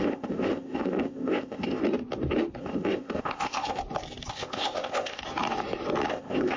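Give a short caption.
Close-miked crunching of dry chalk being chewed: a dense, unbroken run of gritty crackles and crunches.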